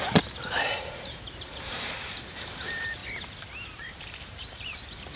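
Songbirds singing: many short high chirps and whistles. A single sharp click about half a second in.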